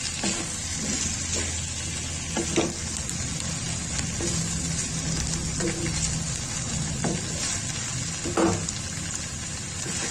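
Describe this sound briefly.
Fish pieces in sauce with peppers and onion sizzling in a non-stick wok while a wooden spatula stirs them. Scattered scrapes and knocks of the spatula against the pan are heard throughout.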